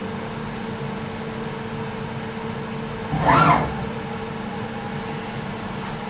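CNC mill's axis drives humming steadily, with a short whine about three and a half seconds in that rises and falls in pitch as the axes move the tool into position over the laser tool setter.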